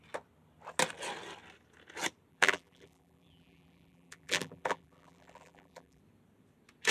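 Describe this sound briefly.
Tech Deck fingerboard doing tricks on a tabletop: irregular sharp clacks as the little board is popped and lands, with short rolls of its small wheels between.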